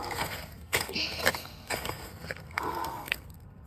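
Footsteps crunching on snow, with scattered sharp clicks and crackles.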